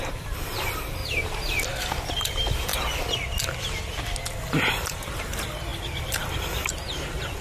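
Outdoor ambience: birds chirping in short, falling calls over a steady low rumble, with scattered sharp clicks. The sound drops out completely for a moment near the start.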